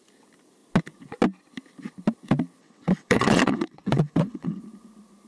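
A quick run of about a dozen sharp, loud knocks and bumps, with a short scraping rustle in the middle, over a quiet steady background hiss.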